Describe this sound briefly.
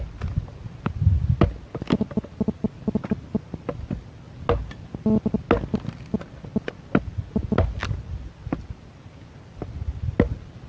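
Hatchet splitting kindling off a wooden log.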